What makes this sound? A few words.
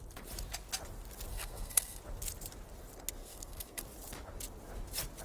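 rumble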